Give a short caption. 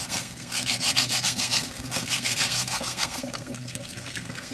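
Stiff plastic scrub brush scrubbing the shells of live Dungeness crabs under a running tap in a stainless steel sink: rapid back-and-forth rasping strokes, in louder spells, over the steady splash of the tap water.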